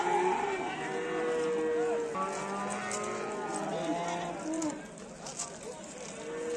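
Cattle mooing: several long, steady calls overlapping one another, one drawn-out moo ending about two and a half seconds in and another starting near the end.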